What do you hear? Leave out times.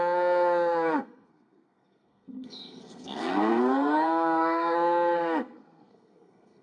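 Cow mooing.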